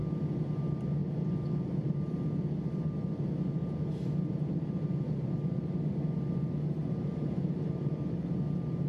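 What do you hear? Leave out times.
Steady cabin noise inside an Airbus A320-232 on the ground, its IAE V2500 engines at idle, with a thin steady whine running through the low hum.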